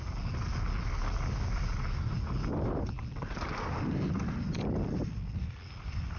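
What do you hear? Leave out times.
Mountain bike descending a dirt trail.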